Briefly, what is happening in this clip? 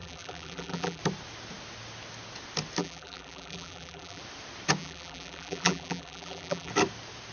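Old Timer pocket knife blade shaving curls down a dry maple stick.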